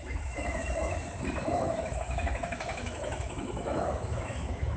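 Freight train of autorack cars passing at speed: the steady rumble of steel wheels rolling on the rails.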